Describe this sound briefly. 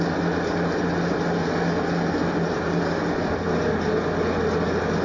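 Commercial electric vegetable cutter's motor switched on and running steadily with a constant hum, slicing green vegetables fed down its feed tubes.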